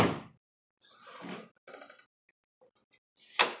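A sharp thump just after the start, the loudest sound, dying away within half a second. Softer hissy noises follow, and a second sharp thump comes near the end.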